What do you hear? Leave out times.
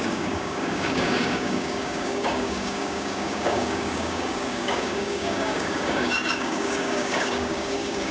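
CNC lathe drilling SS316 stainless steel with a twist drill under flood coolant: the steady hiss and splash of coolant spraying over the spinning workpiece, over a steady machine hum.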